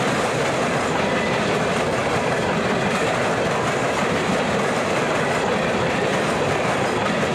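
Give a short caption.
Empty steel coal cars of a freight train rolling past, their steel wheels clattering on the rails in a steady, loud noise.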